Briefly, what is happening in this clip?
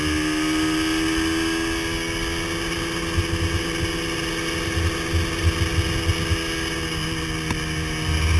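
Motorcycle engine running at road speed, its pitch rising and falling several times with the throttle, over wind rumble on the microphone.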